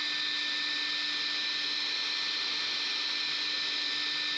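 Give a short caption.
Four-axis CNC router's spindle running at speed and milling a block of polystyrene foam: a steady high whine over a hissing cutting noise that swells and eases slightly as the tool moves through the foam.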